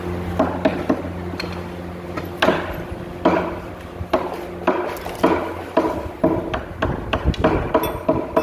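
Hammer striking the edge of a wooden raised-panel cabinet door frame: a string of sharp wooden knocks, a few spaced out at first, then about two a second. A steady machine hum runs underneath and stops about halfway through.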